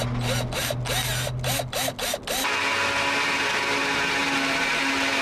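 Power drill cutting a faucet hole in a sink: about four short pulses a second over the motor's hum, then, about two and a half seconds in, a louder steady run.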